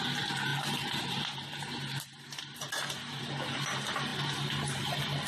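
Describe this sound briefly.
Chopped onions sizzling in hot mustard oil in a metal kadai, with a metal spatula scraping and clicking against the pan as they are stirred. A steady low hum runs underneath.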